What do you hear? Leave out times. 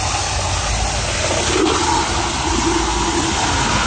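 Water jetting from a hose spray nozzle onto a plastic toy excavator, a steady hissing spray that washes off the mud.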